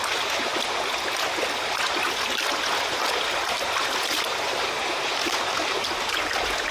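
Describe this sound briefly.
Shallow rocky stream flowing steadily, with scattered splashes and clicks from hands washing food in the water.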